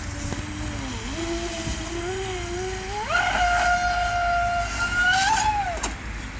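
Radio-controlled model racing boat's motor whining steadily. Its pitch jumps up sharply about three seconds in, holds for about two seconds, then drops away.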